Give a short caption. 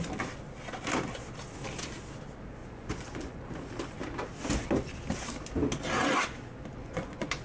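A cardboard mini-helmet box being handled and opened: scattered rustling, rubbing and tearing of packaging, broken by sharp clicks and taps.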